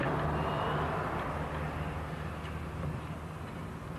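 Steady low background hum and rumble, with a few light clicks about a quarter second in from wires and a connector being handled.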